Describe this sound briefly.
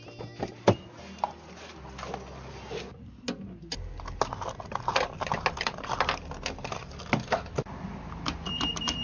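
Clicks and clunks of a car door being opened and a gas pump nozzle being handled.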